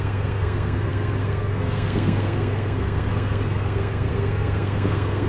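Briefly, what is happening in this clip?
Steady low hum over an even hiss: constant background noise with no distinct events.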